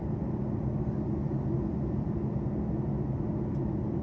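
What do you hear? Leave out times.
Steady cabin noise of a Boeing 737 MAX 8 in flight, heard from a window seat over its CFM LEAP-1B engine: a low, even rush of engine and airflow with a few steady low hums running through it.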